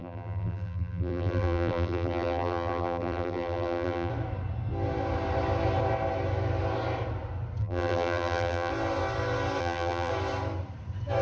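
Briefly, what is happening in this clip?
BNSF freight diesel locomotive's multi-note air horn sounding a sequence of blasts as it approaches a grade crossing.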